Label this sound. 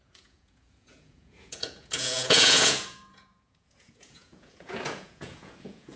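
cordless drill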